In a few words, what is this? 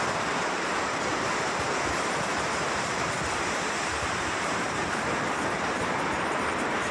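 ocean surf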